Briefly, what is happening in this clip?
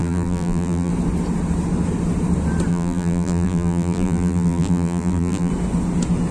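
A steady low machine hum over a constant rush of background noise, with faint high ticks now and then.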